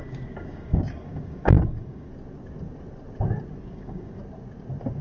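Knocks and thumps inside a parked car as passengers move about and gather their belongings, with one heavy thump about one and a half seconds in, like a car door shutting.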